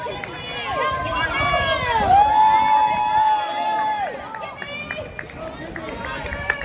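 Poolside crowd cheering on swimmers in a race: many overlapping voices shouting, with long drawn-out yells, growing louder near the end.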